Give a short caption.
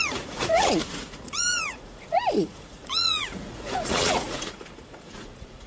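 Kittens meowing.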